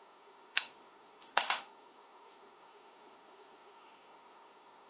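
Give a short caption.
Sharp metallic clicks and knocks as shift solenoids are pulled from an FN4A-EL automatic transmission's aluminium valve body and set down on a sheet-steel bench.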